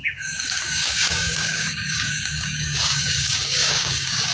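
Leafy vines rustling and crackling as they are pulled and picked by hand, with irregular snaps and footsteps through the undergrowth. A faint steady low hum runs underneath.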